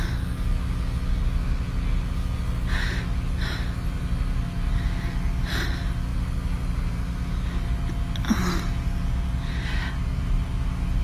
Sound effects > Human sounds and actions
Hush Rachel Orgasm
At first, it’s just my breath — shallow, uneven, slipping out in quiet gasps. My body responds faster than I expect. A shiver runs through me, and I feel my nipples tighten, hard and aching, brushed by the air and hyperaware of everything. The vibrator hums steadily between my legs, subtle but relentless. My thighs twitch. My hips tilt without thinking. A soft moan escapes — low at first, then rising as sensation builds. I can hear myself, the sound sharp and breathy, spilling out without control. The pressure grows, and so do the sounds — moans that stretch longer, broken by short, high cries as my body begins to pulse and tighten. My breathing is ragged now, chest heaving, nipples stiff and sensitive, every inch of me on edge. And then I’m gone. My back arches, the orgasm tearing through me, and the sound that comes out is raw — one long, unfiltered moan that trembles at the edges.